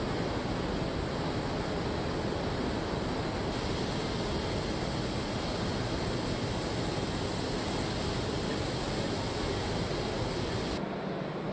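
Steady rushing noise of a robotic car-body paint booth. About ten and a half seconds in it cuts abruptly to a duller, lower factory hum.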